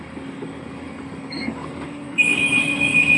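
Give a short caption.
Heavy diesel machinery engine running steadily.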